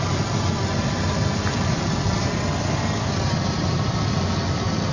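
An engine running steadily at idle: a low, even drone with a faint hum over it.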